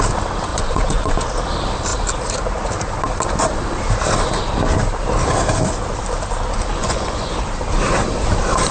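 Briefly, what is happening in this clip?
Small plastic plant pot of freshly added orchid potting mix being tapped to settle the substrate.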